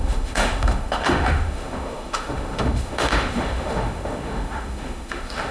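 Footsteps and irregular knocks on a stage floor as several people walk off, loudest and most frequent in the first half, with faint voices now and then.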